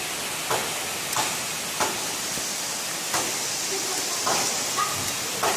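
Steady hiss of monsoon rain, with scattered drips ticking irregularly about once a second.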